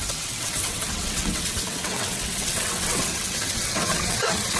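Steady hiss of food cooking on a stovetop, with one sharp clink about four and a half seconds in.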